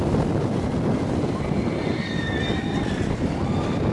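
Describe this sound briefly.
Roller coaster train rolling fast along steel track: a steady loud rumble of wheels on rail mixed with wind buffeting the microphone.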